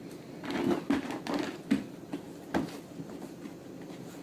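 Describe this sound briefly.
German Shepherd–Husky cross puppies scrabbling and climbing on a plastic pet bed.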